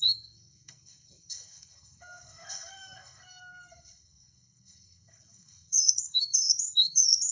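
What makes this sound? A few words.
cinereous tit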